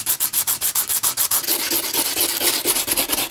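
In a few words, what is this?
sanding sponge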